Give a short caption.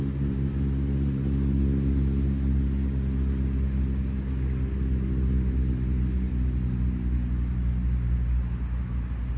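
A steady, low engine hum at an unchanging idle pitch, ending abruptly.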